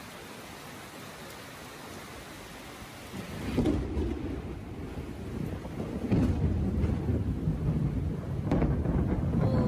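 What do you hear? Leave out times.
Steady rain falling.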